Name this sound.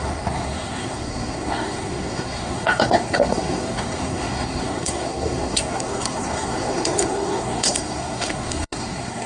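insect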